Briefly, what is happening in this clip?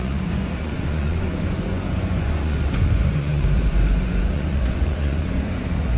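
Inside an Alexander Dennis double-decker city bus.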